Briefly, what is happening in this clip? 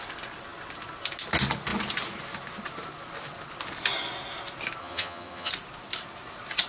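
Irregular light clicks and taps of small laptop parts and tools being handled on a workbench.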